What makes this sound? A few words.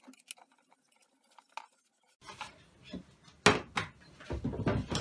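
drawer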